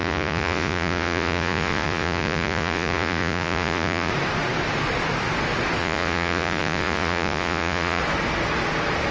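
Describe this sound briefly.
Steady rushing of a paint spray booth's air extraction and ventilation, an even unbroken noise.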